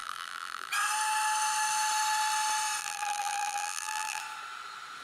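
Steam whistle from the sound decoder of a Roco HO-scale Bavarian S3/6 model locomotive: one long, steady blast that starts suddenly about a second in and fades out after about three and a half seconds, over a steady hiss of steam.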